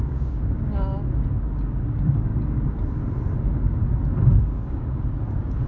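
Steady low rumble of road and engine noise inside a moving car's cabin, with one short vocal sound about a second in.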